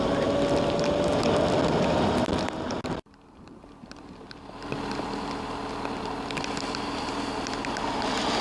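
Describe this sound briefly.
Yamaha FZ6 motorcycle's inline-four engine running, with a rising pitch as it pulls early on, under wind rushing over a bike-mounted camera's microphone. Raindrops tick sharply on the camera housing throughout.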